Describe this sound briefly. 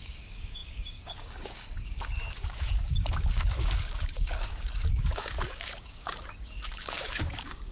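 Birds chirping repeatedly over a low wind rumble.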